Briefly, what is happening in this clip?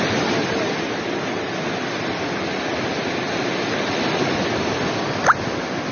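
Storm surf on the Black Sea: waves breaking and washing over a rocky shore as a steady rush of water.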